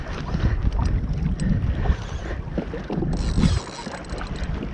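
Wind buffeting the microphone over water lapping against the hull of a Hobie Outback kayak: an uneven low rumble with scattered small clicks. A brief hiss comes about three and a half seconds in, then the rumble drops suddenly.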